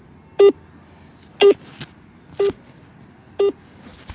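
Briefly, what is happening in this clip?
Outgoing mobile call heard through the phone's loudspeaker.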